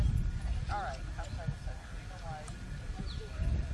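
Indistinct voices talking at a distance, over a steady low rumble.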